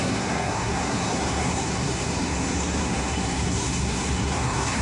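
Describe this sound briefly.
Road traffic with cars and a low-floor transit bus approaching, their engines rising in pitch as they accelerate.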